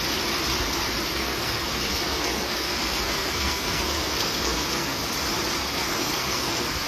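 Rain falling steadily, an even hiss with no let-up.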